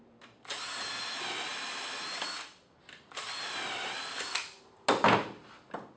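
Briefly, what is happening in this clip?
Cordless drill driving a Blum Ecodrill hinge-boring jig, its 35 mm and two 8 mm bits cutting hinge holes in plywood.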